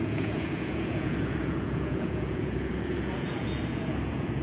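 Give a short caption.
An engine running steadily with an even low hum.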